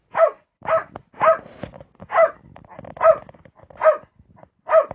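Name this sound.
dog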